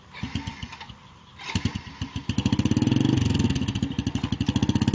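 Small motorcycle engine being started: a brief sputter about half a second in that dies, then a second try about two seconds in that catches, and the engine runs on with a steady, fast beat.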